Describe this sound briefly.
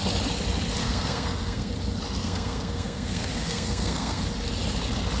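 Small waves lapping on a rock and shingle shoreline over a steady low rumble, with wind on the microphone.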